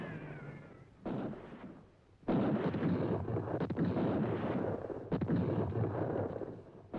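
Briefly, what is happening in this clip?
Sustained gunfight: volleys of rifle and pistol shots, many overlapping, each trailing off in a long echo.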